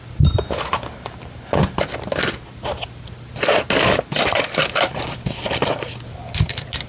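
Small steel hand tools (hemostat clamps, scissors, screwdrivers) being picked up and set down on a cloth-covered table: irregular light clicks and soft knocks.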